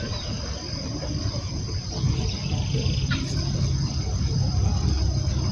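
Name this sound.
insects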